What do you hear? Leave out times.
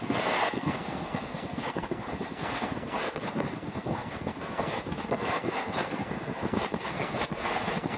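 Passenger train running along the track, heard from a coach window: a steady rumble with frequent rattles and clicks from the wheels and the coach.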